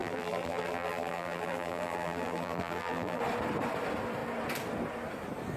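Outdoor street-market ambience: a steady mix of traffic noise, distant voices and wind on the microphone, with one sharp click about four and a half seconds in.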